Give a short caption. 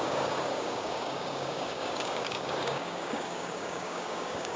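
Ocean surf rushing steadily, a continuous wash of noise, with a few sharp crunches of footsteps on loose rock and gravel.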